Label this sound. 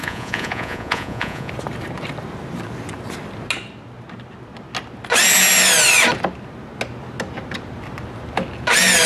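cordless drill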